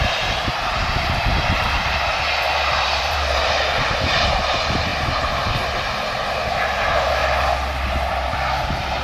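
Lockheed C-130 Hercules's four Allison T56 turboprop engines running steadily as it taxis: an even propeller drone with a high whine over it.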